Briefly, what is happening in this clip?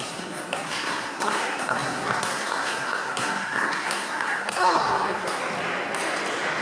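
Table tennis ball being hit back and forth in rallies: quick runs of sharp clicks from ball on bat and table, in a large hall, with pauses between points.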